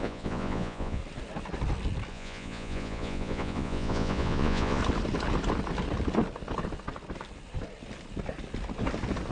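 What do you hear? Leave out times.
Mountain bike riding down a dirt forest trail: tyre noise on the soil with frequent knocks and rattles from the bike over bumps, together with wind noise on the microphone.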